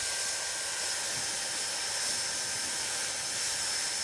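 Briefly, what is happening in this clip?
Hawker Siddeley Nimrod's Rolls-Royce Spey turbofan engines running at a steady speed: a loud even rush with a constant high-pitched whine.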